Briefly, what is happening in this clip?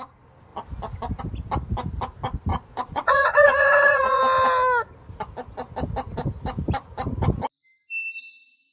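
A flock of chickens clucking.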